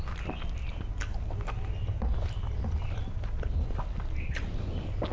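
Close-up eating sounds: a person chewing a mouthful of rice and curry, with a quick irregular run of small wet mouth clicks and smacks.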